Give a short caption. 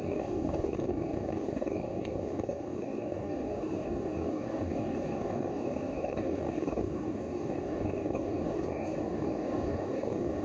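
Gas torch firing steadily into a small crucible furnace that is melting metal: an even, deep rush of flame.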